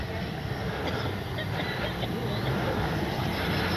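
Radio-controlled Freewing JAS-39 Gripen jet's 12-blade 80 mm electric ducted fan in flight at a distance: a steady rushing hum that grows slightly louder toward the end.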